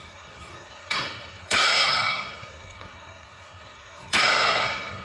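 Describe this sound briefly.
Hammer blows on a steel punch set in the eye of a truck torque rod, driving out the bushing: a light tap.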